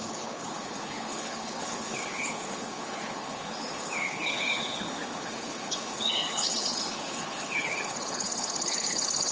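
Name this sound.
birds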